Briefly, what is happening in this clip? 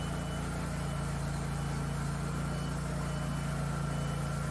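Wood-Mizer LT40 hydraulic portable sawmill running steadily.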